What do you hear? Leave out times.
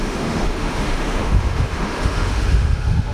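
Arc Aileron v2 electric skateboard's Fusion drive motors, run under FOC control, accelerating from standstill: a thin whine that climbs steadily in pitch as the board gathers speed. It sits over a heavy low rumble, the loudest part of the sound.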